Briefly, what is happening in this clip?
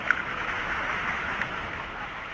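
Steady outdoor background hiss.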